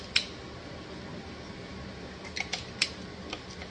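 A utensil scraping and clicking against a blender container while thick sunflower seed butter is scooped out into a jar through a funnel. There are a couple of sharp clicks just after the start and a cluster of them about two and a half to three and a half seconds in, over a steady low hum.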